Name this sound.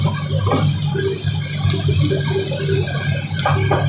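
spatula stirring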